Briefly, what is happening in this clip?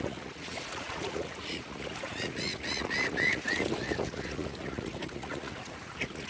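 Wind buffeting the microphone over water sounds from the shore.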